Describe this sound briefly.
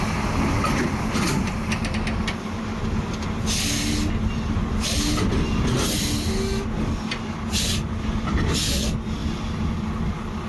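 Sentinel 0-6-0 diesel-hydraulic shunter's engine running steadily while shunting, with occasional knocks from the stock.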